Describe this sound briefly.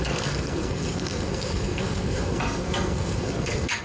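Fried rice sizzling in a hot pan, with the metal ladle or spatula clinking sharply against the pan again and again as the rice is stirred and tossed.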